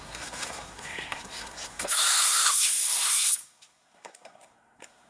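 A burst of compressed air from a blow gun: one loud, steady hiss of about a second and a half that starts about two seconds in and cuts off sharply. A low hum is heard before it.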